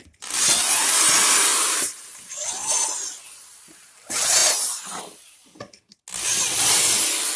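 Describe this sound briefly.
Corded electric drill with a 2 mm bit boring pilot holes into MDF panel edges so the board doesn't split, in three bursts.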